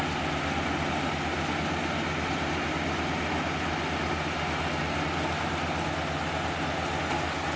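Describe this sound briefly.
Maxxi Bimo 110 Plus rice combine harvester running steadily while it cuts and threshes rice: a constant, loud low engine drone with the machinery's hum over it.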